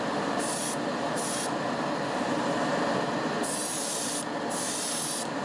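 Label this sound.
spray paint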